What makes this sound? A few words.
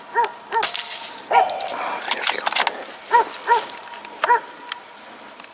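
animal call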